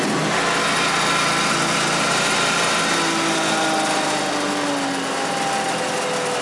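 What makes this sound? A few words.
tractor engine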